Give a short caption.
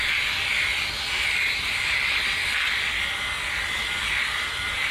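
Flawless Legs electric leg shaver running, a steady high-pitched buzz as it is glided over the skin of a leg.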